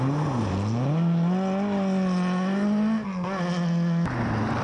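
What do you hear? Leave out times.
Rally car engines revving hard, pitch climbing and dropping over and over as they change gear and brake for corners. The sound changes abruptly several times, as from one car to the next.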